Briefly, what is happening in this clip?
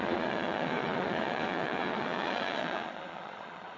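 A passenger train passing close at speed. Its rolling noise builds as it approaches, turns suddenly loud as the locomotive and coaches go by.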